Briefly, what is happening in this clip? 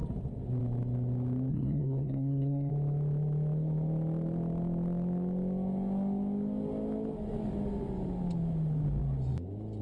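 Ford Fiesta ST Mountune MR200's 2.0-litre four-cylinder engine, heard from inside the cabin while driven hard up a hill-climb course. The engine note climbs and falls several times as the car accelerates and slows for corners.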